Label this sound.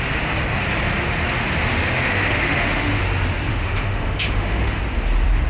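traffic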